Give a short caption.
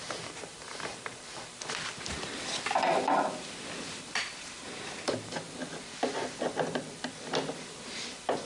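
Flexible plastic dust-collection hose being handled and pushed onto a plastic blast gate, with rustling and scraping at a few points. Runs of small clicks come from a worm-drive hose clamp being tightened with a screwdriver.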